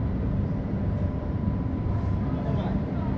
- Hebewerk in Betrieb - Besucher - polnische Ortsnamen - 11.05.2008
Das Schiffshebewerk Niederfinow wurde 1934 in Betrieb genommen und ist damit das älteste noch arbeitende Schiffshebewerk Deutschlands. Es liegt am Oder-Havel-Kanal bei Niederfinow in Brandenburg. Am Nordrand des Eberswalder Urstromtals überwindet das technische Bauwerk einen Höhenunterschied von 36 Metern.